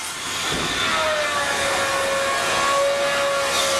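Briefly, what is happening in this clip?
Woodworking saws and machines running in a pine-processing shop.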